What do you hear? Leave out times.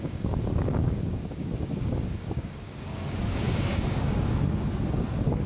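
Steady, noisy warehouse background rumble picked up on a moving hand-held phone.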